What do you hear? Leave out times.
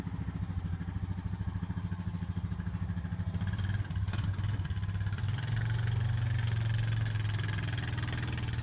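The single-cylinder engine of a brand-new Honda Rancher 420 ATV running.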